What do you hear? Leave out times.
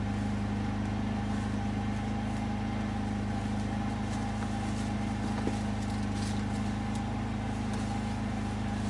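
A steady low machine hum, with a few short sharp clicks.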